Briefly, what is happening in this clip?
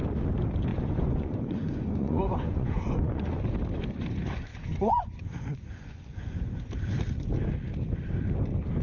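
Wind buffeting the microphone of a camera on a fast downhill mountain-bike descent, over the steady rumble of knobby tyres on a dirt trail and the bike rattling over roots and bumps.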